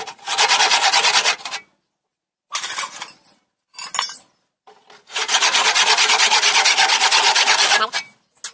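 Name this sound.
lathe sanding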